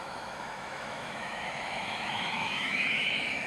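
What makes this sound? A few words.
breathing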